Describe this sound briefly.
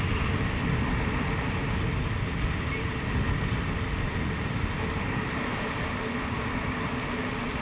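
Wind rushing over the camera's microphone as a skydiver descends under an open parachute canopy: a steady low rumble that swells slightly now and then.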